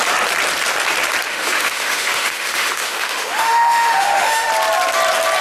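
Audience applauding after a comedy punchline, clapping steadily throughout.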